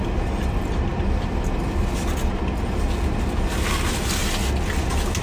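Steady low rumble inside a car cabin from the idling engine, with a short rustle of a paper napkin about three and a half seconds in and a faint click near the end.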